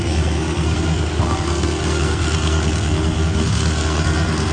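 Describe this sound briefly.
SSC Tuatara hypercar's twin-turbo V8 running at low speed as the car creeps along.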